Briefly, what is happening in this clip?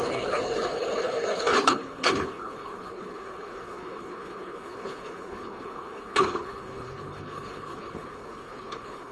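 Car-and-tram collision aftermath.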